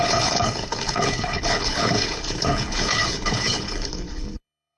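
Metal skimmer clinking and scraping against a plate and pan as fried pakoras are moved, in a run of short knocks with a brief metallic ring. It cuts off suddenly near the end.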